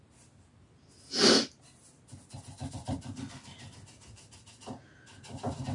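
A short, sharp breath about a second in, then faint scratchy brushing as a chip brush works over gold leaf.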